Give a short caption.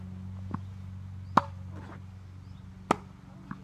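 Tennis ball being hit with rackets and bouncing on the court: a string of separate sharp knocks.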